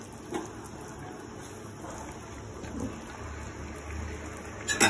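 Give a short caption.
Pot of pork broth simmering with napa cabbage piled on top: a steady faint bubbling.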